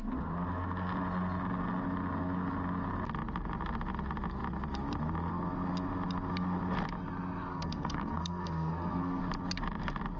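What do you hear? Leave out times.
Jetboat engine running steadily under way, its note stepping up and down a few times, over the constant rush of water along the hull.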